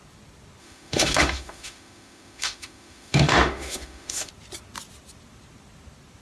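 Cardstock and paper rustling as hands handle a paper treat basket, twine and a paper tag: two louder rustles about one and three seconds in, followed by a few light ticks and taps.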